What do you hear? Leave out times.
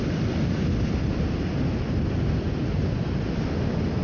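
Steady rumble of sea surf breaking on a rocky shore, mixed with wind buffeting the microphone.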